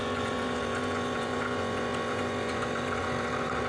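Home espresso machine's pump running steadily as it brews coffee into a mug.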